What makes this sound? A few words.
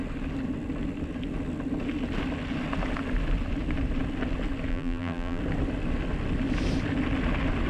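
bicycle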